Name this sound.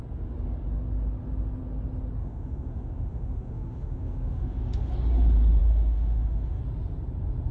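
car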